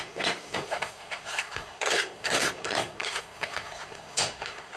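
Shiba Inu scraping at a tatami mat with its front paws, digging: a run of dry scratching strokes, two or three a second and uneven in strength, the loudest around the middle.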